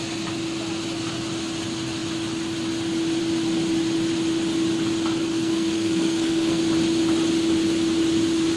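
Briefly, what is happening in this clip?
Dal mill machine running.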